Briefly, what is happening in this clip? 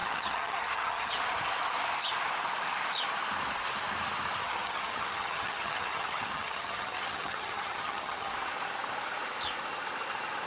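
OO gauge model trains running.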